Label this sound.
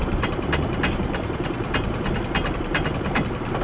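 boat engine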